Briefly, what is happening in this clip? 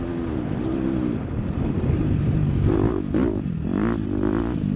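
Motocross dirt bike engine revving hard and backing off again and again as it is ridden around the track, its pitch climbing and dropping with the throttle.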